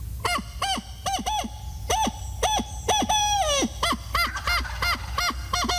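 Mouth-blown owl locator call imitating a barred owl: two loud phrases of short rising-and-falling hoots, each phrase ending in a long downward slide. It is blown to make a distant gobbler answer so the hunter can locate him.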